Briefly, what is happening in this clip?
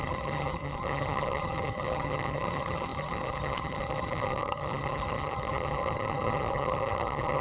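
Steady rushing wind and road noise of travel at speed, with a few faint steady hums under it.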